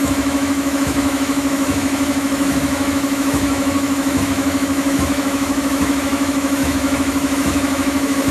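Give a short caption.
Escalator step-cleaning machine running on the moving escalator steps: a steady, loud machine hum at one constant pitch over a rushing noise.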